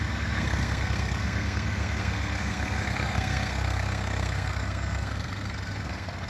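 Tractor diesel engines running with a steady, even low chug as a tractor hauls a loaded trolley. There is a single short click near the end.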